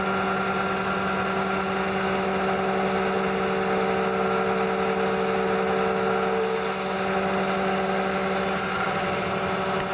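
Hydraulic pump unit of a planter row-unit down-force display stand running with a steady hum of several tones. About six and a half seconds in there is a short hiss, and one of the higher tones drops away.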